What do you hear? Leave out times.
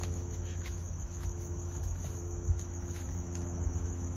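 Crickets trilling in a continuous high-pitched chorus.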